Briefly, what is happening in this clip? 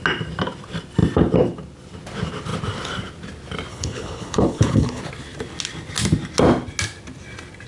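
Plaster mold blocks knocking and scraping on a wooden tabletop while rubber bands are stretched and snapped around them: a handful of separate clacks and taps with quiet between them.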